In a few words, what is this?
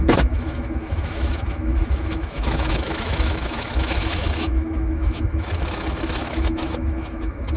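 rag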